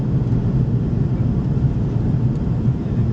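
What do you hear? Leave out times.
Steady cabin noise of an Airbus A330 airliner descending on approach: engine and airflow as an even low rumble.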